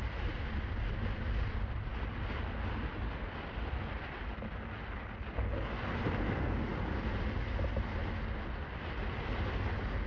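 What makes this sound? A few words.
wind noise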